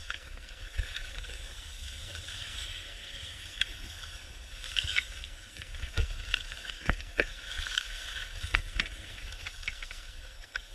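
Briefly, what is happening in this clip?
Skis hissing and scraping over packed snow during a downhill run, with wind buffeting the microphone in a low rumble and scattered sharp knocks.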